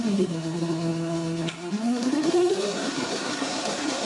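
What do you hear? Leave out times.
The homemade wood lathe's VFD-driven electric motor whines as it is stepped through its speeds from the remote.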